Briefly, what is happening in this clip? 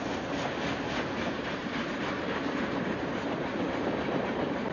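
Freight cars of a long mixed freight train rolling past: a steady rumble of steel wheels on rail.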